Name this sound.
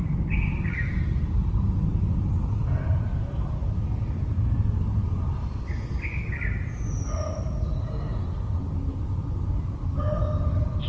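bird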